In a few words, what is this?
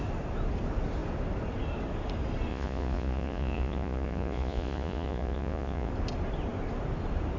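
outdoor ambience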